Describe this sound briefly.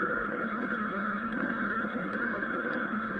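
Sport motorcycle engine idling steadily while the bike stands still.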